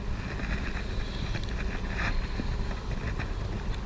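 Steady wind rumble on the microphone, with a few faint short ticks.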